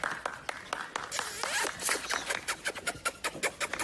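Hands clapping in a quick, uneven run of sharp claps, several a second, growing denser about halfway through.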